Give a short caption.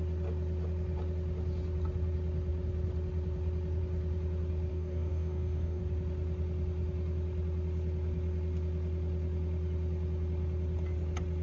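Engine of the hydraulic power supply running the Pipe Ram directional drill steadily.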